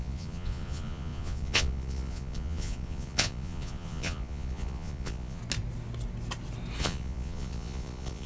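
Trading cards being slid and flipped through the hands, with scattered light clicks as card edges flick against each other, over a steady low hum.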